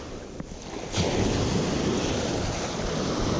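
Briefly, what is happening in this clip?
Surf washing up a sandy beach at the water's edge, with wind rumbling on the microphone; the rush swells and fades as the waves come in. A couple of sharp clicks stand out along the way.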